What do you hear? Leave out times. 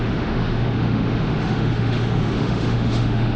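Manila LRT Line 2 train running between stations, heard from inside the carriage: a steady rumble of wheels and running gear with a low hum that swells a little now and then.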